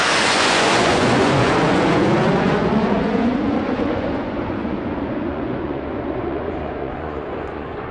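A pair of Eurofighter Typhoon jets, twin Eurojet EJ200 turbofans each, flying past at high speed. The jet noise is loudest about a second in, then drops in pitch and fades as the jets fly away.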